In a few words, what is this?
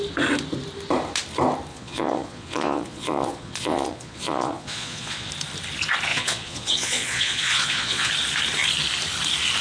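frying meat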